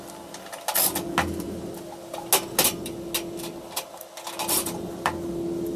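Cordless drill motor running in a steady hum, dropping out briefly about half a second in, while bolts are driven into the grill cart's steel frame, with scattered sharp metallic clicks and taps from the bolts, washers and panel.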